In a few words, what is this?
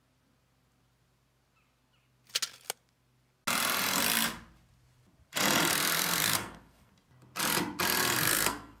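impact driver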